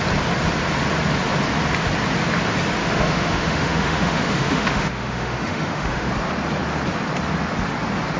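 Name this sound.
stream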